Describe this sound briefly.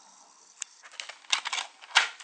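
Clear plastic blister packaging and its card backing being handled: irregular crinkling and clicking in bursts, with short quieter pauses.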